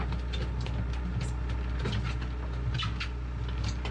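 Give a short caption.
Compact track loader's diesel engine running steadily, with irregular sharp clicks and knocks over the hum.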